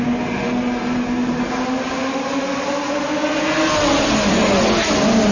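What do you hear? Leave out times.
A pack of Chevrolet Opala race cars with straight-six engines at full throttle, their engine notes rising as they approach.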